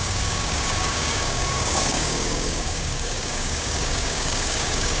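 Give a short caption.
Motor scooter engine idling close by, a steady low sound.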